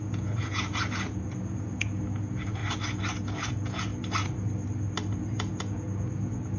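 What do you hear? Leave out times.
A hand file rasps in quick back-and-forth strokes across the side of a handmade gold ring held against a wooden bench pin, pausing briefly a few times. This is the finish filing of the ring's sides before buffing.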